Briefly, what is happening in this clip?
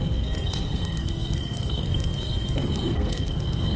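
Campfire crackling with scattered sharp pops over a low rumble, under a steady, high, pulsing trill of crickets.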